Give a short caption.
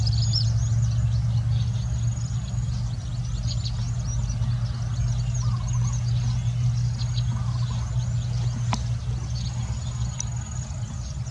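A steady low motor hum with small birds chirping and twittering high above it.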